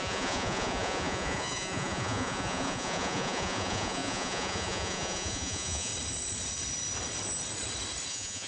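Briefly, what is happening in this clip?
Autorack freight cars rolling past on steel wheels: a steady rumble and clatter of wheels on rail.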